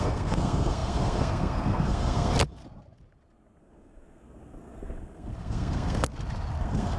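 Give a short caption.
Wind buffeting the helmet-camera microphone and tyres rumbling over dirt singletrack as a Sur Ron X electric dirt bike rides along.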